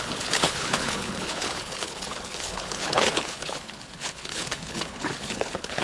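A slab of dry dead pine wood and bark cracking and tearing free from a standing trunk, then dry fallen leaves crunching underfoot as it is dragged along, with a thump near the end as it is thrown to the ground.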